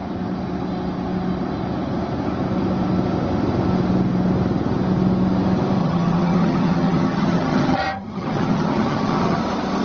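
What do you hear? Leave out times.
Heavy trucks, a Mercedes-Benz Actros among them, driving past with engines running, while truck horns sound in long steady tones.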